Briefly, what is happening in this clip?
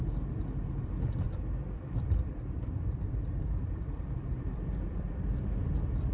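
Car driving along a rough country road: a steady low rumble of engine and tyres.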